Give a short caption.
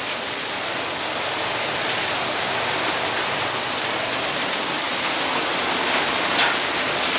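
Dry Christmas tree burning fiercely, its needles and branches giving a dense, steady crackle and hiss of flames.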